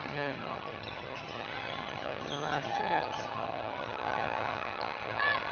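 Live game sound in a high school gym: a basketball bouncing on the hardwood under the hum of spectators, with players' and fans' shouts. A cluster of short, high sneaker squeaks comes near the end.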